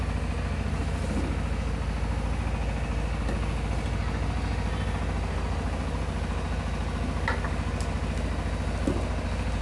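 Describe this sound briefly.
Steady low rumble, with light scraping and a few faint clicks as pomfret are scaled and cut against a curved iron bonti blade.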